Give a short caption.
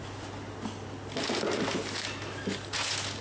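Shoe packaging being handled.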